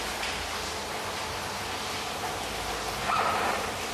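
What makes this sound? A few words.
room tone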